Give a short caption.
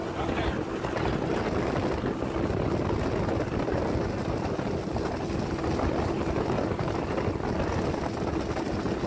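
Speedboat running at speed: a steady engine drone under the rush of water from the hull and wake, with wind buffeting the microphone.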